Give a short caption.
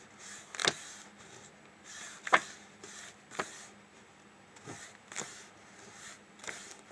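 Pages of a textbook being turned one after another.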